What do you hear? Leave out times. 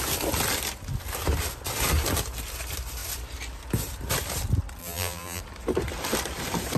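Gloved hands rummaging through trash: plastic bags, bubble wrap and cardboard boxes rustling and crinkling in irregular bursts, with several sharper knocks as items are shifted.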